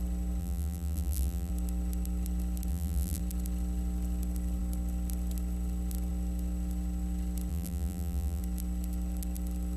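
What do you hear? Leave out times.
Steady electrical hum with faint scattered crackle and static: the empty sound track of a silent film transfer.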